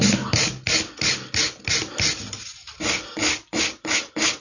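Hand nail file rasping back and forth over a gel nail extension, about three strokes a second, filing down the grown-out nail during a maintenance. There is a short pause a little under three seconds in.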